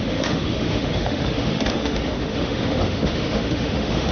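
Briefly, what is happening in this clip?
Riding noise picked up by a camera on a moving bicycle: a steady low rumble of road and wind noise, with frequent sharp clicks and rattles.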